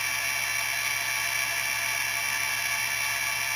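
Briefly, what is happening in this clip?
The new low-noise spindle of a Sable-2015 hobby mini CNC mill spinning free without cutting, a steady high whine of several tones over a low hum, measuring about 58 dB at half a metre.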